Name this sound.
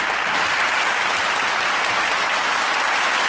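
audience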